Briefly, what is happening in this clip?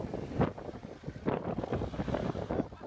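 Off-road 4x4's engine running as the vehicle crawls through a deep muddy rut, with wind buffeting the microphone.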